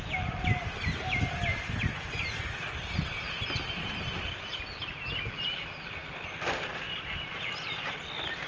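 Birds calling, a run of short falling chirps repeated throughout, with a lower steady piping note repeated about four times in the first two seconds. An uneven low rumble lies underneath, and a brief noise cuts in about seven seconds in.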